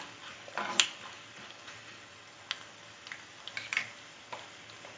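Mustard seeds, cumin and dried red chillies frying in hot ghee in a small pan, giving sparse sharp pops and clicks: two louder ones near the start and about a second in, then smaller scattered ones.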